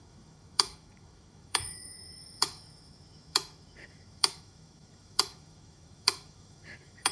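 Mechanical metronome ticking steadily at a little under one tick a second, its bell dinging twice, on every sixth beat.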